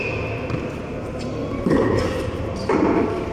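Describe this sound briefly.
Tennis ball struck by hand and smacking the wall and concrete floor in a frontón rally.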